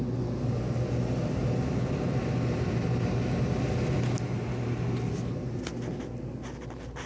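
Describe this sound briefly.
A car driving past close by.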